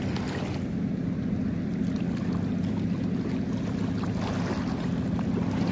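Small fishing boat's engine running steadily with a low hum, over water and wind noise as the boat moves.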